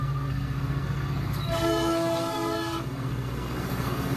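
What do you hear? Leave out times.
MP36PH-3C diesel locomotive pulling a commuter train out of the station.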